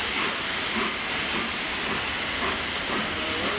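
Steam hissing steadily from the Peppercorn A1 Pacific steam locomotive 60163 Tornado as it stands at the platform.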